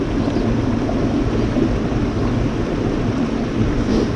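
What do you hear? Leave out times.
Steady rushing of river water pouring over and between boulders.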